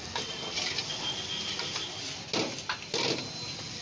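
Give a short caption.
Irregular sharp metal clanks, about seven of them, of a cooking utensil striking a wok as fried rice is cooked, over a steady hum of roadside traffic.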